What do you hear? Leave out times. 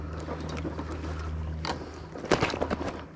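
Water splashing in two short spells as a small hooked smallmouth bass thrashes at the surface while being reeled in, over a steady low hum.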